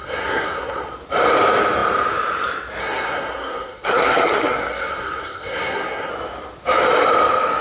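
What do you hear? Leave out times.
A man breathing deeply and forcefully while sitting in an ice bath: a sharp, loud intake.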